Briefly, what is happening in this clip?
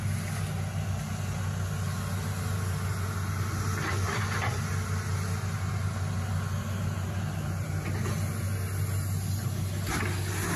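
Hitachi ZX210F amphibious excavator's diesel engine running steadily as the long arm works the bucket in river water, with a few sharp knocks scattered through.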